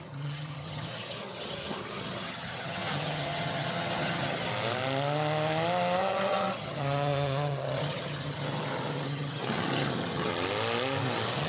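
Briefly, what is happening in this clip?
Engines of several compact demolition derby cars revving up and down over and over as they ram each other, with a few sharp crashes of cars colliding.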